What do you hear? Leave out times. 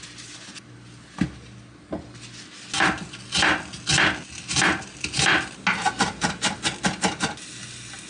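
Kitchen cooking sounds: a run of sharp knocks and clinks of utensils against dishes and pans.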